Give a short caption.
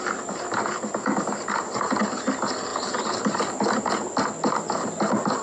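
A stirring utensil clicking and scraping against a plastic tub as a thick slime mixture of glue, detergent and baking soda is stirred: quick, irregular knocks.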